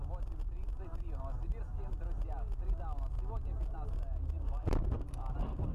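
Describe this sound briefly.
Low rumble of a moving car.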